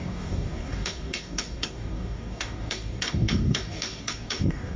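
A hammer taps the brake pad retaining rod home through a motorcycle's rear brake caliper, because the rod would not seat by hand. There are about a dozen sharp light taps starting about a second in, a few spaced out and then a quicker run.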